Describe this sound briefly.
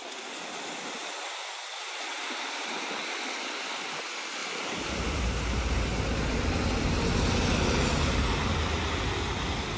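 Buses and traffic passing on a rain-wet road: a steady hiss of tyres on wet tarmac.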